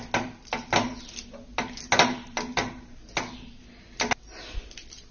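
Orange plastic fork mashing steamed banana in a ceramic bowl: a string of soft, irregular taps and scrapes against the bowl, about three a second.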